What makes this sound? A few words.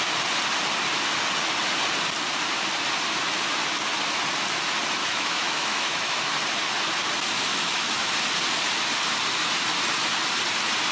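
rushing noise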